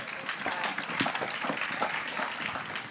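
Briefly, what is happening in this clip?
Audience applauding, fairly quiet: many overlapping hand claps.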